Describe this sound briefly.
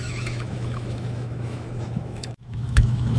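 A spinning reel being cranked to bring in a small rainbow trout, its faint whine rising and falling with the turns of the handle over a steady low hum.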